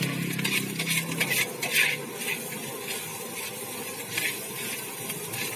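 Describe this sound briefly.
Fried rice and noodles sizzling in a large wok over high heat, with a metal spatula scraping and clanking against the wok at an irregular pace as the food is stir-fried.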